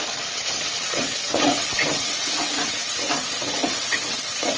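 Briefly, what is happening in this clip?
Onions and tomatoes sautéing in hot oil in a stainless steel pot, a steady sizzle. A ladle clacks and scrapes against the pot as it stirs.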